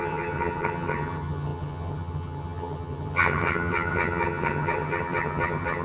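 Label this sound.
dog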